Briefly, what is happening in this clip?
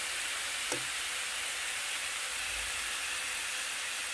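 Thin slices of pork neck frying in oil in a nonstick pan.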